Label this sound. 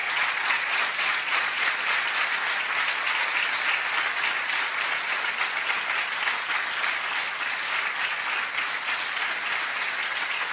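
audience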